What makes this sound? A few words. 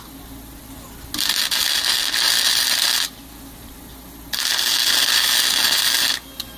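welder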